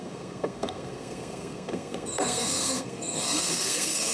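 DeWalt 12-volt cordless drill/driver driving a long wood screw into a wooden boat rib: a short burst about two and a half seconds in, then a longer, louder run whose whine rises in pitch and then begins to drop as the screw goes in.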